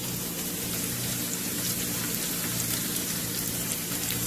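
Chopped onions and green chillies with mustard seeds and fennel sizzling in hot oil in a frying pan: a steady crackling hiss, over a steady low hum.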